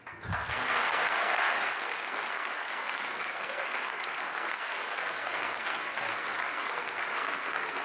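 Large audience applauding. It breaks out at once, builds within about a second, is loudest for the next second or so, then carries on steadily.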